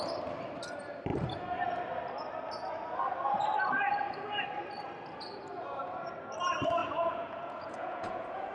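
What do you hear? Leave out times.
Dodgeballs hitting and bouncing on a hardwood gym floor.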